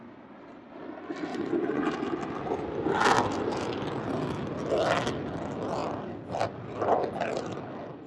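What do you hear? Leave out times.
Jet noise from an F-22 Raptor's twin afterburning turbofans during a low demonstration pass.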